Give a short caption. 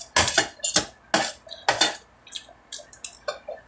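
A metal spoon and fork clinking and scraping against a stainless steel bowl while scooping rice: a string of short, irregular clicks.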